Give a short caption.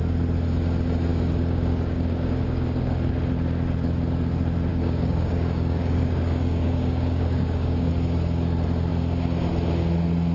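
A single-engine, high-wing light aircraft's piston engine and propeller run steadily at taxi power as the plane rolls along the taxiway, heard from inside the cabin.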